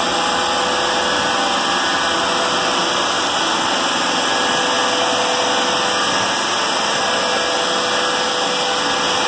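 Roomba robot vacuum running: a steady hum over an even hiss.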